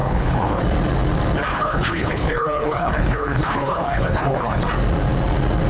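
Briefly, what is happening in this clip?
Steady, loud low rumble of Boeing 777 flight-deck background noise, with a faint thin high whine held underneath it.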